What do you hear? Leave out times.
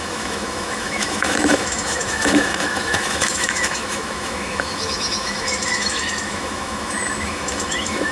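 Scratching, scuffling and sharp knocks of a bird shifting about on the floor and walls of a wooden nest box as it works its prey down whole.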